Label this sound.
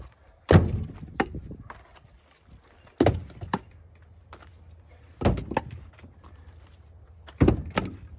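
firewood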